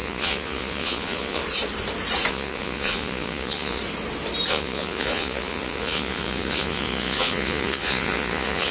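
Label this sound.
spatula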